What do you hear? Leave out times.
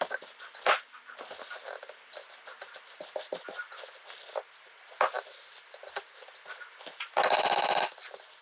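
Utensil scraping and clicking in a bowl as the crumbly rhubarb-crisp topping mixture (butter, oats, brown sugar, flour) is mixed.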